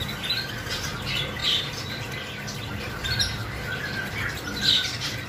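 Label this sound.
budgerigar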